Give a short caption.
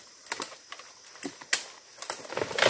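Leaves rustling and dry stems crackling and snapping as a person pushes through dense undergrowth on foot, in irregular bursts, with a faint steady high tone behind.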